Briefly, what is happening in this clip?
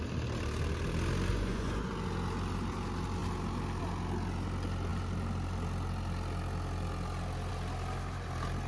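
Tractor diesel engine running continuously with a deep, steady low note.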